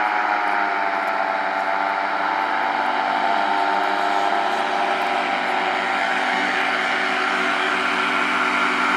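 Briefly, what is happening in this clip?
Paramotor (powered paraglider) engine and propeller droning overhead, its pitch wavering slightly and the sound growing louder as it flies closer.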